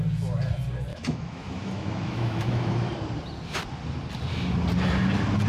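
Street traffic ambience with a car's engine going by, growing louder towards the end.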